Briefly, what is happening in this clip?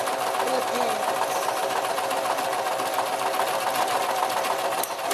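Electric household sewing machine running steadily under the foot pedal, the needle stitching fast with an even, rapid ticking as it sews a straight seam through pinned cotton fabric.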